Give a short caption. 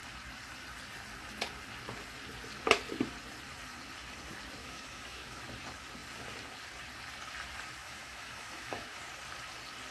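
Chicken pieces and tomato frying in oil in a wok, a steady sizzle.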